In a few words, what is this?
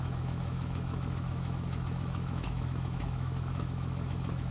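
car exhaust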